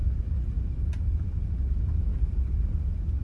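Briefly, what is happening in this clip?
Steady low rumble inside an Airbus A380 cabin while the aircraft taxis after landing: engines at low power and the rolling of the landing gear heard through the fuselage.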